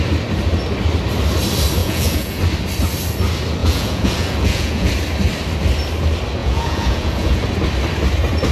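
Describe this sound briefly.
Tank cars of a freight ethanol train rolling past close by: a steady rumble of steel wheels on the rails with a clickety-clack over the rail joints.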